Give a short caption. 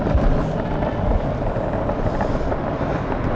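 Longboard wheels rolling over road asphalt: a steady rolling noise.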